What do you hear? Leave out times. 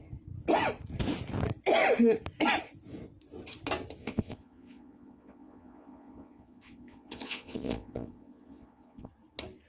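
Metal spatula scraping and knocking against an aluminium cooking pot as biryani rice is turned over.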